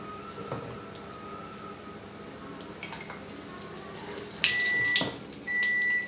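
Oil sizzling and crackling as battered Chicken 65 pieces deep-fry in a kadai. About five seconds in come two louder scrapes with a squeaky tone as the slotted spoon scoops the fried pieces out along the pan.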